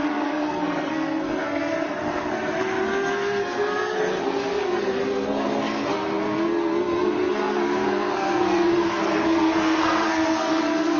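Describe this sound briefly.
Several dwarf race cars' four-cylinder motorcycle engines revving together, their pitches rising and falling over one another as they lap the track.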